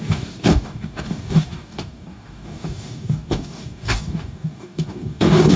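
Scissors cutting the packing tape on a small cardboard box, with scattered clicks and knocks as the box is handled, and a louder scraping rustle of tape and cardboard near the end.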